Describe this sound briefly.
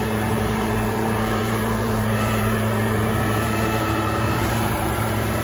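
Leaf blower running steadily at full throttle, its air blast sweeping acorns and leaves across a lawn.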